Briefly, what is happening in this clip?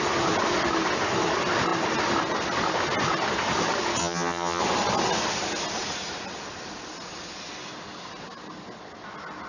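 Renfe long-distance passenger train passing at speed close by, its wheels clattering over the rails.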